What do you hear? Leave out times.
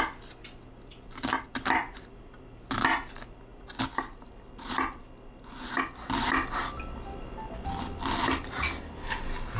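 Chef's knife dicing an onion on a wooden cutting board: about a dozen separate, irregularly spaced chops, each a sharp knock of the blade on the board.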